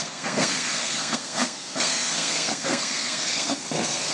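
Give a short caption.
Vacuum cleaner running, its hose and brush nozzle drawn through a cat's fur: a steady suction hiss with many brief dips.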